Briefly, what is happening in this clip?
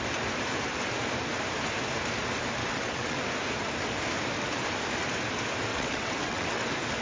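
Heavy rain falling steadily on forest leaves, an even hiss with no break.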